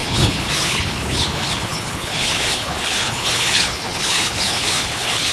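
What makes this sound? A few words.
rainforest ambience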